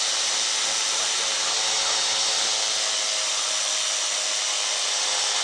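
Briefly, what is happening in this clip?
Flexwing microlight trike in flight.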